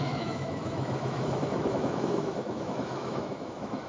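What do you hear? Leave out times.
Indonesian diesel-electric locomotive running long hood forward, with its passenger coaches rolling past and the wheels clattering over the rail joints.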